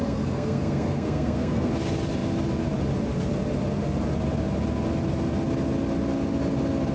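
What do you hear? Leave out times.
Volvo B7LA (Wright StreetCar) bus heard from inside while under way: the engine rumbles beneath a loud, hoover-like cooling-fan whine.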